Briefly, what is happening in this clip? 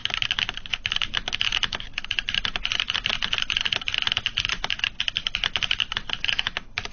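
Fast, continuous typing on a CannonKeys Devastating TKL mechanical keyboard with lubed Cherry Blossom linear switches, an FR4 plate and PBT keycaps, in a case with no foam. A few brief pauses break the stream of keystrokes.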